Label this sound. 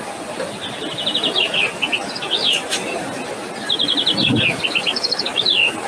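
bird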